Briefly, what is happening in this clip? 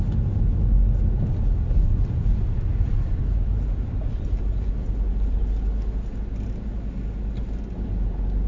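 Steady engine and road-tyre rumble heard from inside a moving car.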